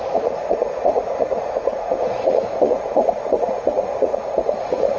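Fetal heartbeat picked up through the mother's belly by a handheld Doppler fetal monitor: a fast, even whooshing pulse of about two to three beats a second, like someone swinging a lasso.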